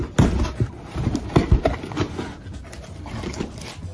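Cardboard shipping box being opened by hand: packing tape pulled free and the flaps torn and folded open, with rustling and a few sharp cardboard cracks, the loudest pair about one and a half seconds in.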